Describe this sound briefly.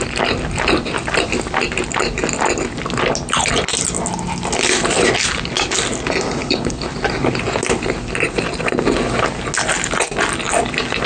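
Close-miked eating: bites into crusty cheese pizza topped with mashed avocado and wet chewing.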